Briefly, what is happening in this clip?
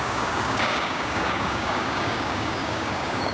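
Hydraulic excavators demolishing a concrete building: steady heavy diesel engine running under the crunch and clatter of breaking concrete and falling debris, with sharp knocks scattered throughout.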